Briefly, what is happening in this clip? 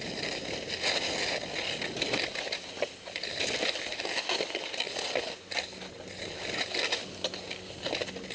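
Skis scraping and hissing over snow.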